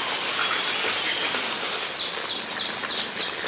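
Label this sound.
animal call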